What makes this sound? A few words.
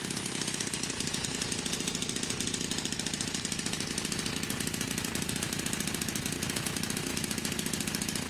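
model airplane engine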